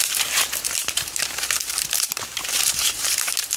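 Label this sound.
dry sticks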